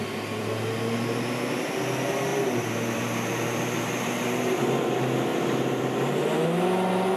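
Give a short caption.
BMW E92 M3's V8 through an Arqray exhaust, running in gear on a chassis dyno.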